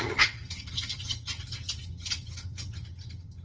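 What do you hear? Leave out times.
Hand dishwashing in rubber gloves: irregular rubbing, scraping and light clicks of gloved hands working over dishes.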